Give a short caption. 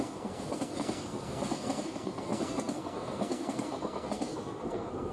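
Container freight train hauled by an EF64 electric locomotive passing close by, its wagon wheels clacking over the rail joints in an even, repeating rhythm.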